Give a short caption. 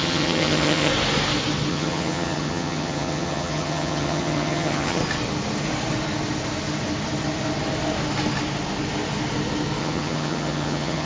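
Semi-automatic band saw cutter for maxi paper rolls running with a steady hum.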